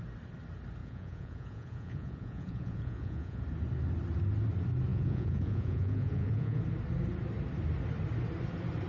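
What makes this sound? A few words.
engine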